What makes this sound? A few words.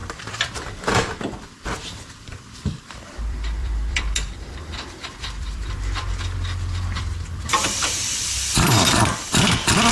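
impact wrench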